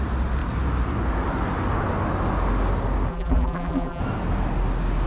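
Steady road-traffic noise with a heavy low rumble, and a single sharp click near the end.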